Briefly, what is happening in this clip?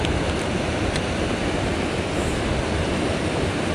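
Steady rushing of a mountain stream.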